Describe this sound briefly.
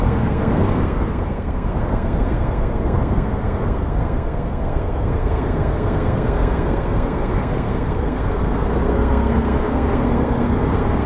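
Motorcycle riding along: its engine running under a loud, steady rush of wind and road noise, the engine's pitch drifting up and down a little with speed.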